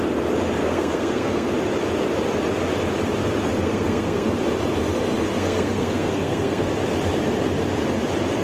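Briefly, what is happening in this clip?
Cabin noise of a 71-154 (LVS-2009) articulated tram running along the track: a steady rumble of wheels on rail heard from inside the car.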